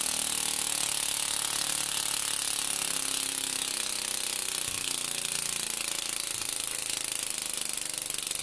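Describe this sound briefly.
Miniature two-stroke piston engine running fast on carbon dioxide gas from dry ice subliming in a bottle, a rapid, high mechanical buzz with a hiss of gas.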